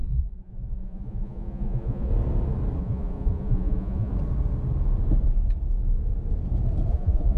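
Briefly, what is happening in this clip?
Car engine heard from inside the cabin under hard acceleration on a track lap, its pitch climbing repeatedly as it pulls through the gears.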